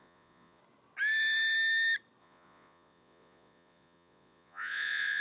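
Barn owl screaming while it is handled: three long, high calls of about a second each, held on one pitch, one cut off just after the start, one about a second in, and one beginning near the end.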